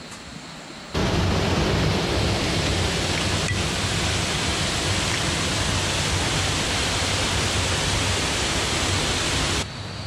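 A steady, loud rush of flowing creek water that cuts in abruptly about a second in and cuts off just as abruptly about nine seconds in.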